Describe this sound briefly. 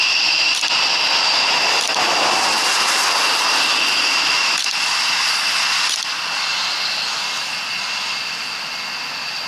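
Distant jet noise from a Rockwell B-1B Lancer's four turbofan engines.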